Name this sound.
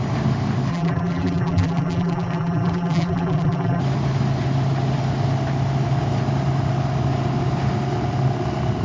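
farm machinery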